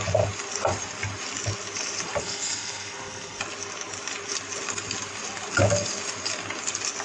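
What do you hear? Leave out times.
Slotted spatula scraping and tapping against a nonstick frying pan as scrambled egg is scooped out, with scattered soft clicks and two sharper knocks.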